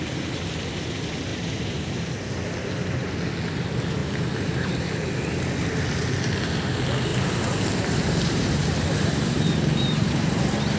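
Steady rushing of flood water released through the open spillway gates of Hirakud Dam, heard from a distance and mixed with wind on the microphone. It grows slowly louder over the second half.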